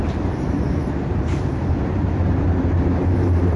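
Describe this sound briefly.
Steady low hum and rumble of an empty underground metro station.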